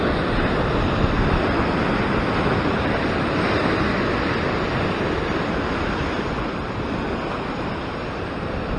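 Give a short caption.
Ocean surf breaking and washing over a flat rock ledge.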